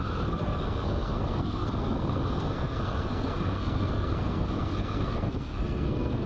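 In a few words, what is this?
motorcycle engine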